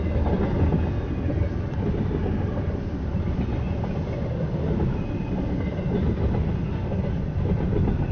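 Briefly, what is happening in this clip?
Freight train cars rolling past, a steady rumble with the clickety-clack of wheels on the rails.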